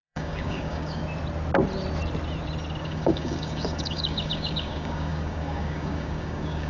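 A horse's hooves knocking on a wooden seesaw plank: one sharp, loud knock a couple of seconds in and a softer one about a second and a half later. A bird chirps a quick run of notes in between, over a steady low hum.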